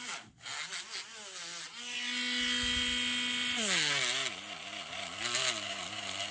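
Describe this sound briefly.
Small handheld rotary tool with a polishing wheel running. Its motor whine dips and wavers in pitch as the wheel is pressed against a fountain pen barrel, and holds steady when the wheel runs free.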